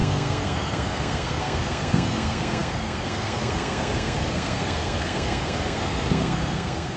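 Waterfall cascading down stepped rock ledges into a shallow pool: a steady, full rush of falling water.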